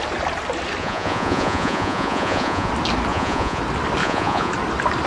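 Gentle water lapping and trickling around a moored boat: a steady low wash with a few faint ticks.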